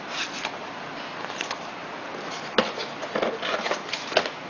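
Paper rustling as the pages of a booklet are flipped, then cardboard boxes being handled, with a few sharp taps, over a steady hiss.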